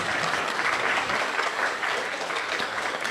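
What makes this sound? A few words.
applause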